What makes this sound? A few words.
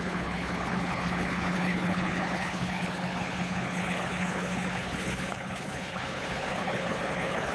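tractor engine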